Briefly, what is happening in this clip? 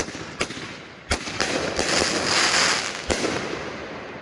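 Consumer firework cakes going off: a rapid, irregular string of sharp bangs as shells launch and burst overhead, about two dozen in all, with a hiss between the bangs that swells and fades.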